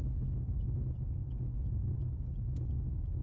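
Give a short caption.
Steady low rumble of a car's engine and tyres, heard inside the cabin while it drives at road speed.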